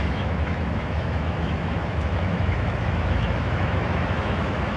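CFR Class 65 GM diesel locomotive's engine running with a steady low drone as the train pulls away.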